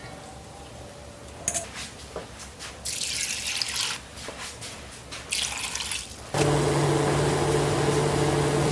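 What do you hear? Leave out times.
Cooking water and bean sprouts in a stainless steel pot.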